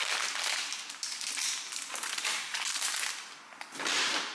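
Plastic grocery packaging crinkling and rustling as it is handled, in irregular bursts, easing off briefly just before the end.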